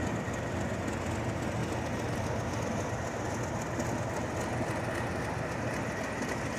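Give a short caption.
English Electric Class 37 diesel locomotive's V12 engine running steadily.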